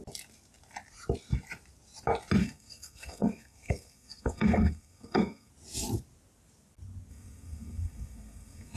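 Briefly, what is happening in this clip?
Wooden spoon stirring thick chocolate pancake batter in a glass bowl, the spoon knocking and tapping against the glass in an irregular series of sharp clicks.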